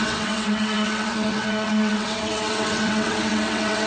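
Oscillating multi-tool with a triangular sanding pad and 60-grit paper, sanding old varnish off a solid walnut chair frame: a steady buzzing hum with the rasp of the paper on the wood, unchanged in pitch throughout.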